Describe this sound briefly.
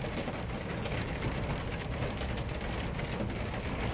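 Heavy rain beating steadily on a moving truck's windscreen and cab, heard from inside the cab as a dense, even patter.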